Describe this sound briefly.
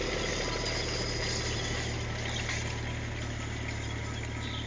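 Fiat 540 Special tractor's four-cylinder diesel engine running steadily as it works the field with a rotary hay rake, growing gradually fainter as the tractor moves away.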